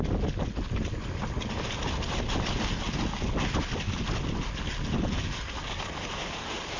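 Titanium hardtail mountain bike descending a forest singletrack: tyres rolling over dry leaves and dirt, with a constant rattle of quick clicks from the bike over the bumps. A heavy low rumble of wind buffets the microphone throughout.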